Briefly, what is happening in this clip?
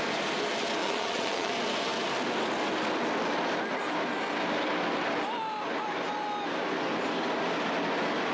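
Loud, steady roar of many racing engines running together with no break.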